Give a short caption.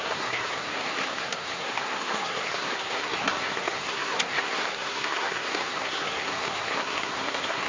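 Steady rain falling.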